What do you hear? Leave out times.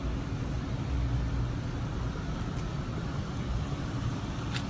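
2015 Dodge Charger's 3.6-litre Pentastar V6 idling steadily.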